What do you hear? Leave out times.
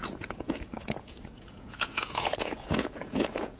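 Close-miked bites into a chocolate-coated ice cream bar topped with nuts: the hard chocolate shell cracks and crunches, with chewing in between, over and over.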